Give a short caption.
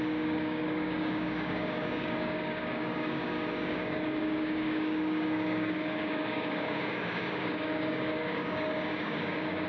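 Spice grinding machine running steadily under load, a loud constant motor hum and whir as it grinds and blows powder into its cloth filter bags.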